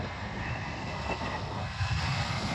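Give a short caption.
Twin-engine jet airliner's engines at high power on the takeoff roll. Loud jet noise with a deep rumble and a faint fan whine.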